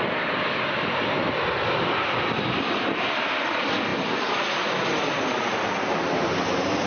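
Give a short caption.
Boeing 737-800 passing low overhead on final approach with gear down: a loud, steady rush of jet noise from its two CFM56-7B turbofans, with a sweeping, phasing shift in tone as it goes over and away.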